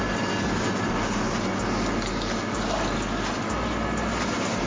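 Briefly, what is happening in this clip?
Steady, loud mechanical drone of bakery machinery with a wavering low hum, and faint scattered clicks and rustles on top.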